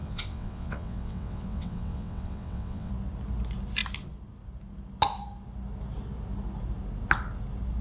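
A wire whisk taps and clinks against a glass mixing bowl, followed by a few sharp glass clinks. The loudest comes a little past halfway and has a short ring. A low steady hum runs underneath.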